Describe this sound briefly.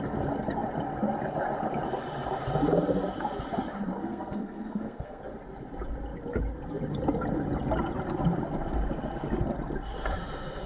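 Scuba regulator breathing heard underwater.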